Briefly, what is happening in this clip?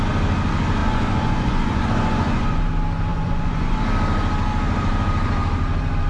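Diesel engine of heavy earthmoving equipment running steadily.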